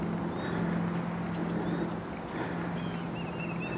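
Small birds chirping and trilling over a steady low hum from a distant diesel locomotive approaching down the line.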